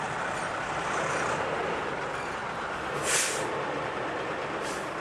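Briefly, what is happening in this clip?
Diesel coach engine running as the coach drives past.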